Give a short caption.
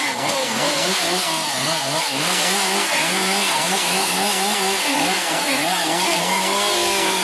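John Deere two-stroke chainsaw plunge-cutting a round hole in plywood, the engine revving with a wavering pitch as it works under load.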